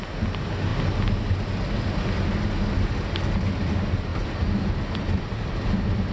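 Boeing 757-300 flight deck during the landing rollout: a loud, steady, low rumble of engines, airflow and runway.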